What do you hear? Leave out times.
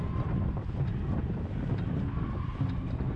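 Steady wind rumble on the microphone over water, with faint voices calling far off.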